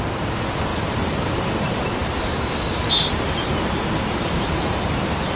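Steady outdoor background noise, with a single short, high bird chirp about two and a half seconds in.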